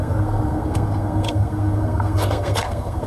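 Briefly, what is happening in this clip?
Pages of a paper journal being flipped through by hand: faint, irregular paper flicks and rustles.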